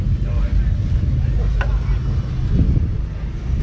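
1969 Massey Ferguson 135's 2.5-litre three-cylinder diesel engine (Perkins) running with a steady low drone, with wind buffeting the microphone.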